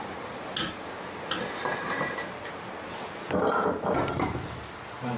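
Loose bricks being lifted and shifted on a concrete floor, knocking and scraping against each other, with the clink of a metal snake tong. A sharp knock comes about a second in, and a louder clatter about three and a half seconds in.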